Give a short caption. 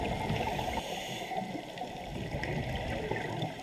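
Muffled underwater noise heard through a camera housing.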